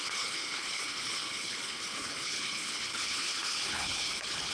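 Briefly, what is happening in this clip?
Sea surf breaking and washing over shoreline rocks, a steady hiss of churning water, picked up through a waterproof camera housing. A few sharp ticks stand out over it.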